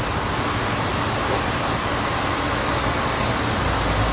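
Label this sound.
insects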